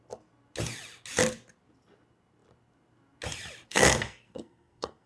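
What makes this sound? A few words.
electric screwdriver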